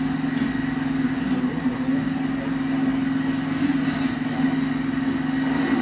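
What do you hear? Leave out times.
Steady, unbroken low mechanical drone, like a motor running.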